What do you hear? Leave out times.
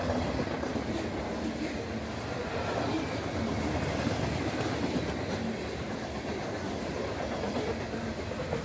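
CSX freight train's loaded hopper cars rolling past close by: a steady rumble of wheels on rail that swells and eases slightly as the cars go by.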